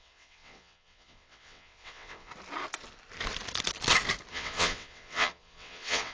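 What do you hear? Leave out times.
A thin clear plastic parts bag crinkling and crackling as it is handled and torn open.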